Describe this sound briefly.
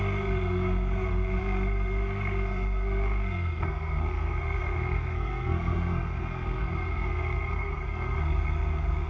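Honda 250cc quad's single-cylinder engine running steadily under way.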